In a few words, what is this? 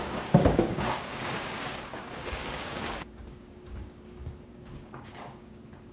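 packing material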